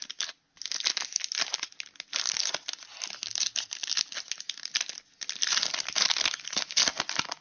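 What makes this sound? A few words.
foil wrapper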